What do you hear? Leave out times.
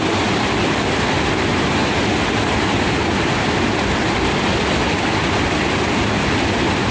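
Whitewater river rapids rushing steadily, a dense, even hiss.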